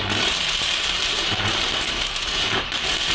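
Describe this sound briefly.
Stick (MMA) welding arc crackling and sizzling steadily, with irregular small pops, from a 3 mm electrode burning at 160 A on a Pocweld MMA 200 mini inverter welder.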